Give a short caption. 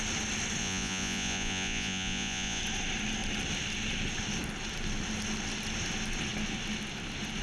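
Monotype XV ice yacht under way at speed.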